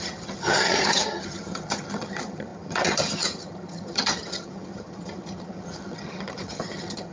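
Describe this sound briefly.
Thin plywood kit pieces clicking, tapping and scraping against each other and a wooden tabletop as they are handled and slotted together.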